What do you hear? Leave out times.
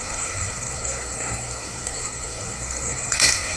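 Wood fire crackling in a small portable grill.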